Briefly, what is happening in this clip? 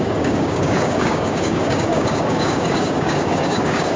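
Miniature railway train running along its track.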